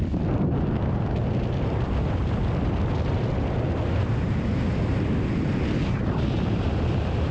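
Freefall wind rushing over a skydiver's camera microphone: loud, steady buffeting, heaviest in the deep range.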